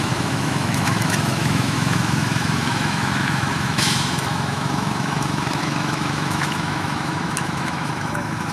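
Steady outdoor background rumble, with light splashing from small monkeys playing in a shallow muddy puddle and one sharper splash about three and a half seconds in.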